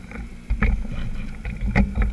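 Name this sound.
camera handling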